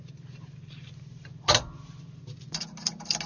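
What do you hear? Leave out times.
A low hum with a few scattered clicks.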